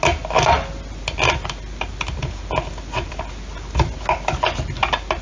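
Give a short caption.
Hands handling and fitting the plastic housing, motor and wiring of a cordless circular saw: scattered light clicks, taps and rustles of plastic and metal parts.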